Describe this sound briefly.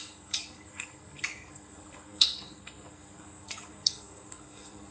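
Wooden chopsticks clicking and scraping against a stainless-steel rice bowl while eating.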